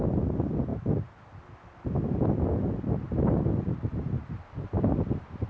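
Wind buffeting a clip-on microphone in gusts. The low rumbling noise comes in two long surges, with a lull about one and a half seconds in.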